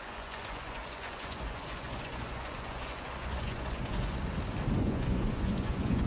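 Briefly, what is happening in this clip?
Heavy rain falling steadily, with low rolls of thunder.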